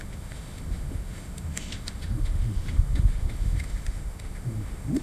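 Scattered light clicks and taps over a steady low rumble.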